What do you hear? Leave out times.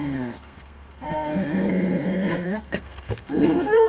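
Dog whining and grumbling in three long, drawn-out vocalizations whose pitch bends up and down, the sound of a dog worked up and wanting to play.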